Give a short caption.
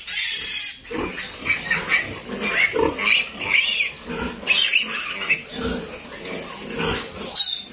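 A piglet squealing while it is castrated.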